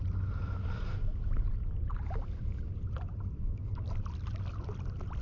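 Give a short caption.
Wind rumbling on the microphone, with scattered small splashes and sloshing of shallow water as a hooked striped bass is brought in to be landed.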